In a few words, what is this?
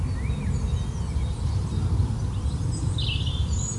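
birds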